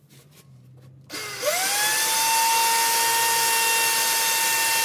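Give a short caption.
A few knocks.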